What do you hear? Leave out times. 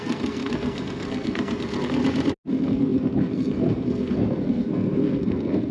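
Car engine running while driving, a steady drone.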